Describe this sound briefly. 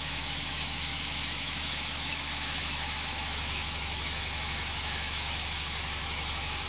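Vertical band sawmill running steadily, its blade cutting lengthwise through a log as the log is pushed through by hand. The machine hum stays even throughout.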